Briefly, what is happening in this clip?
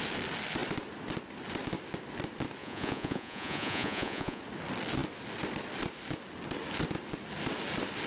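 Fireworks display.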